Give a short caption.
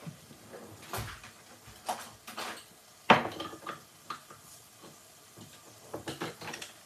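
Scattered knocks, clicks and clatter of kitchen cupboard doors and dishes being handled while a beer is fetched.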